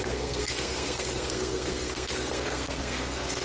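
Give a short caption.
Two-stroke chainsaw idling steadily, with scattered knocks and crackles of brush as it is carried through the undergrowth.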